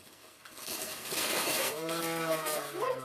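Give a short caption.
Wrapping paper crinkling and tearing as a large present is unwrapped, in irregular bursts.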